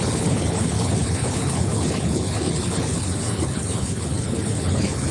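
Steady, loud rushing noise heard from a moving train's window: the train running along the track and wind on the microphone, with the roar of the waterfall mixed in.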